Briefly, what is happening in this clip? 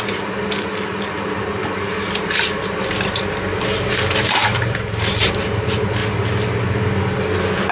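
Metal power saws being handled, lifted and set down: a few scattered metal knocks and clanks.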